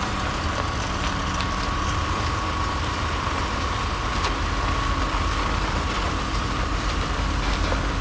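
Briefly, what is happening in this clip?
2016 Dodge Grand Caravan's 3.6-litre V6 running, a steady low rumble with a few faint clicks.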